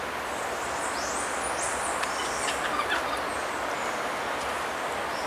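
Steady outdoor background noise with a run of short, high-pitched animal chirps and sweeping whistles about one and a half to two and a half seconds in, and a few faint clicks among them.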